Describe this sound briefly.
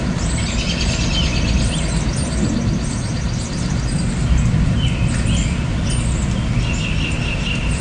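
Northern mockingbird calling.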